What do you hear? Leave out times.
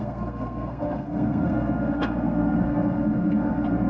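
Doosan DX55 mini excavator running and working.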